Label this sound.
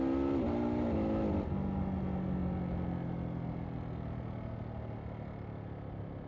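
motorcycle engine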